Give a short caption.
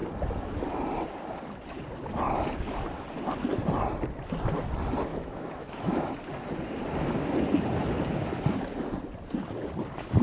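Choppy sea water rushing and slapping around a paddled sea kayak.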